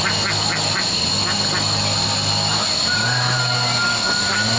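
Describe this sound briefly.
White domestic ducks quacking repeatedly, in runs of short calls with pauses between.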